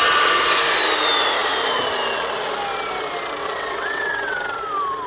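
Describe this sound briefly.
Evolution S355MCS metal-cutting miter saw running at full speed, its 14-inch blade cutting through thin steel Unistrut channel with a high whine over dense cutting noise.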